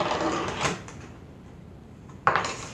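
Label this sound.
clay cutting wire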